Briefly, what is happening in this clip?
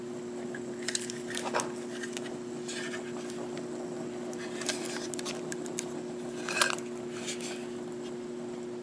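Plastic bag around a Wi-Fi adapter's antenna base crinkling and crackling in short scattered bursts as it is handled, over a steady low hum.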